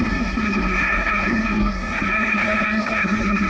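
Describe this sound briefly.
Jeep engine running at low speed as it crawls over rough, rocky ground, a steady drone.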